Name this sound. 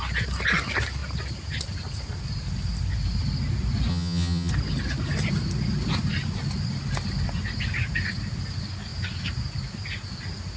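puppy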